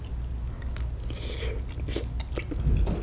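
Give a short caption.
A person chewing a mouthful of cooked cabbage and sausage, close to the microphone: soft, wet mouth sounds and many small clicks.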